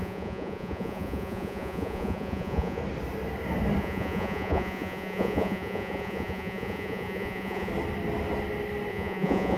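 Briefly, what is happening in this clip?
Odakyu 3000 series electric train heard from inside the car: a steady rumble of wheels on rail with the Mitsubishi IGBT inverter's high whine and the traction motors' tone.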